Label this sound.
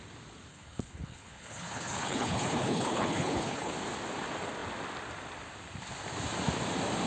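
sea waves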